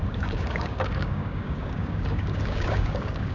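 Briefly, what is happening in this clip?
Shallow sea water splashing and sloshing around a person's legs as they wade, with a few sharper splashes, over a steady low rumble.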